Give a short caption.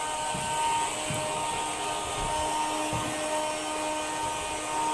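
Steady electric whine from the InMoov humanoid robot's hobby servo motors holding position, several high tones that fade and return now and then, with a few faint low knocks.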